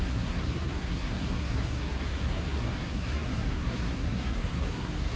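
Waterfall heard up close, pouring into its plunge pool: a loud, steady rush of falling water with no let-up.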